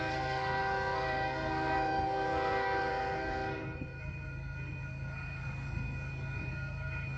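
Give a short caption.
A GE ES44AC locomotive's GEVO diesel engine runs at full throttle (notch 8) as the slow freight train draws nearer, its drone steadily growing louder.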